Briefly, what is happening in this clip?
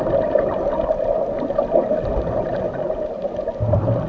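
Underwater ambience picked up by a submerged camera: a steady, muffled rush of moving water, broken by a few short low thumps at irregular intervals.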